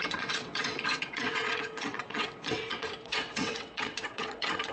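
Hydraulic floor jack being pumped, lifting the frame just enough to take the load off the rear shock: rapid, irregular mechanical clicking and rattling over a steady faint tone.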